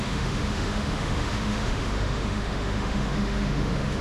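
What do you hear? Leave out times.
Street traffic on a wet city road.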